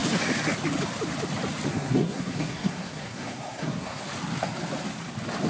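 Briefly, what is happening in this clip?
Water sloshing in a shallow inflatable pool under clear plastic water-walking balls rolling on it, with crackling rustles and bumps of the ball plastic and wind noise on the microphone.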